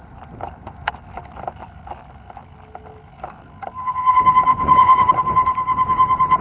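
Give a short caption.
Tyre rolling noise and wind on the microphone from a slow ride over pavement on a pedal bike.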